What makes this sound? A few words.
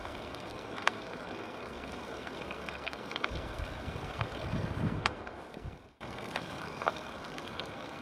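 wind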